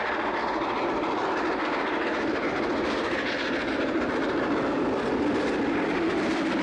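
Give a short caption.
LMS Royal Scot class three-cylinder steam locomotive 46115 Scots Guardsman working hard up a steep gradient with a twelve-coach train, running loud and steady as it approaches and passes close by. The coaches follow, clattering over the rail joints.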